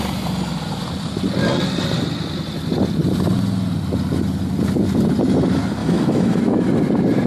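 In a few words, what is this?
off-road vehicle engine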